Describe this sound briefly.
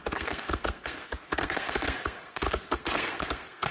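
Handheld repeating firework tube firing a rapid string of small pops and cracks, coming in bursts separated by short pauses.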